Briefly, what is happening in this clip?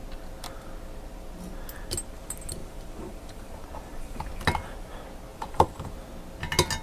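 Scattered light clicks and scrapes of a small hand tool picking corrosion and old solder off a water-damaged amplifier circuit board.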